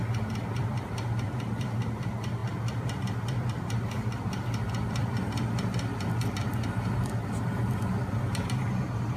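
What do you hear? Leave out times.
Home-built magnet engine running, driven by a small electric motor, with its flywheels and crankshafts spinning: a steady low hum with fast, even ticking.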